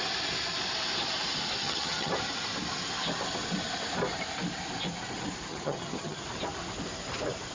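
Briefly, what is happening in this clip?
GWR 2800 Class 2-8-0 steam locomotive moving slowly past with a loud, steady hiss of steam escaping low around its cylinders and wheels. A run of short knocks and clanks comes as it goes by.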